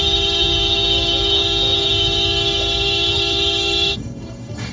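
Car horn sounding as a dog in the driver's seat leans on the steering wheel: one long steady honk of about four seconds that cuts off suddenly.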